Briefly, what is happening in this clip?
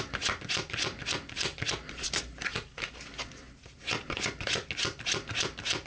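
A tarot deck being shuffled by hand.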